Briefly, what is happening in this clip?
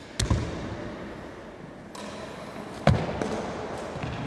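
Thuds and footsteps of sports shoes on a sports-hall floor.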